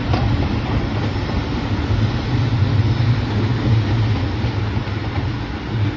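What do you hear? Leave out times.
Shinkansen 500 series train moving away along the track.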